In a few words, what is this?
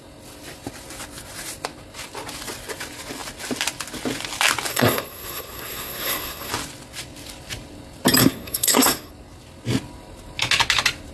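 tool handling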